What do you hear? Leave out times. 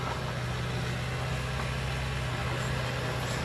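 Small crawler bulldozer's diesel engine running steadily as it pushes dirt.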